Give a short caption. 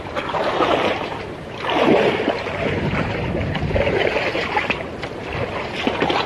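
People sucking cooked river snails (bitanga and suso) out of their shells.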